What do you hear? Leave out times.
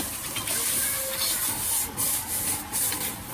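A metal wok ladle scraping and clanking irregularly against a wok as noodles are stir-fried and tossed over high heat. The sizzle of the frying noodles runs underneath.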